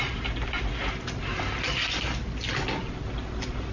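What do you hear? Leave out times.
Metal fork clicking against a plate a few times.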